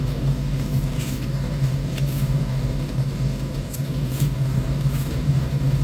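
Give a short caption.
Steady low hum with a few short, faint rustles and ticks of paper as the pages of a printed instruction manual are handled and turned.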